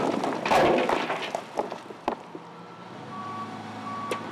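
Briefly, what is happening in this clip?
Heavy equipment dumping rock fill into floodwater: three long rushes of tumbling, clattering rubble and splashing water, from a loader bucket and a tipping dump truck, with scattered knocks of stone in between. Diesel machinery runs underneath.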